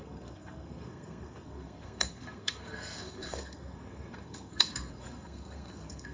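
Close-up eating sounds of chow mein noodles being chewed and slurped, with wet mouth smacks and scattered short clicks.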